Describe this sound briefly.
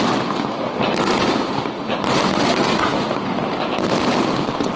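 Fireworks display.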